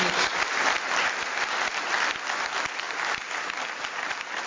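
Audience applauding: many hands clapping at once in a steady patter that eases off slightly towards the end.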